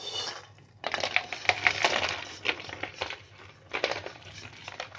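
Dry, sugar-coated shakarpara pieces tumbling and sliding out of a kadhai onto a plate, a dense rattling clatter of many small hard pieces. It comes in spells: briefly at the start, loudest from about a second in, and again about four seconds in.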